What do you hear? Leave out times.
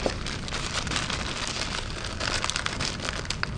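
Clear plastic accessory bags crinkling and rustling as they are handled and unpacked. The crinkling comes in bursts.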